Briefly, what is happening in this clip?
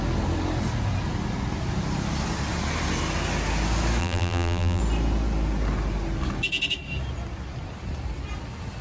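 City street traffic: car engines running, their pitch rising and falling as vehicles speed up and slow down.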